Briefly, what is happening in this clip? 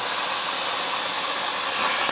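Plasma torch of a Tormach 1300PL CNC plasma table cutting metal plate.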